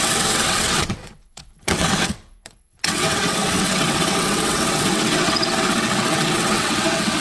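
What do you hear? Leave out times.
Cordless drill turning a hole saw through wood.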